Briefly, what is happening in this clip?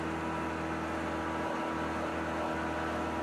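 Morbark Tornado 15 chipper's engine running steadily at high speed, about 2,400 rpm.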